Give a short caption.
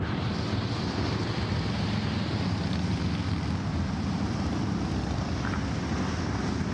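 Steady rumble of a long column of cruiser motorcycles riding past on a highway, many engines blending into one continuous drone.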